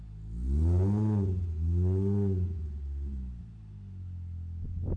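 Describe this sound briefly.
Small hatchback's engine being revved.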